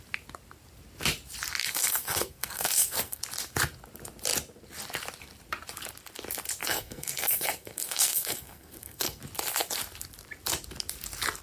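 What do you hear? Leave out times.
Hands squishing, stretching and folding glossy slime, making a rapid, irregular crackle of sticky clicks and pops.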